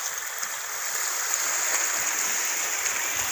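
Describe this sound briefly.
Small waves washing steadily onto a pebble and coral-rubble shore: an even, steady hiss.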